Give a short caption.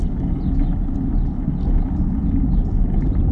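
Wind buffeting the microphone of a phone riding along on a moving bicycle: a steady low rumble with scattered light clicks and rattles.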